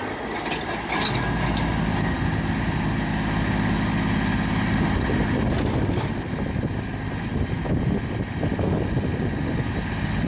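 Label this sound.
tractor engine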